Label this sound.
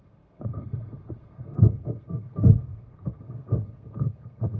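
water splashing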